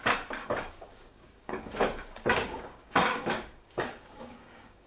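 A flip chart easel being moved into place and handled: a series of short rustles of its large paper pad and knocks and rattles of its frame.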